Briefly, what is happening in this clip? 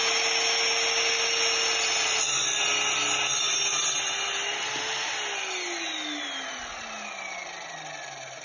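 A few quick knocks.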